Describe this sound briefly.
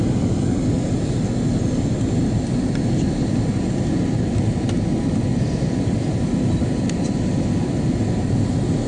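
Steady in-flight cabin noise of an Airbus A330-200 heard from a window seat: a loud, even, low rush of airflow and engine drone, with a thin steady tone above it.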